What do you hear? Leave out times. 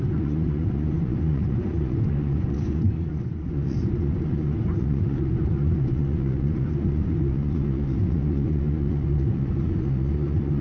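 Jet airliner cabin noise on low approach: a steady, loud low rumble of engines and airflow with a constant hum.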